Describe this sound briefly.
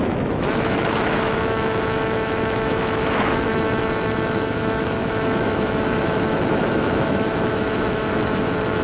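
Turnigy 2822 brushless outboard motor spinning a 7060 two-blade slow-fly propeller at steady cruise throttle: a constant high hum with even overtones over a rush of wind hiss.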